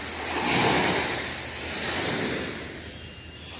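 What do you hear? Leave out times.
Small waves washing up onto a sandy beach.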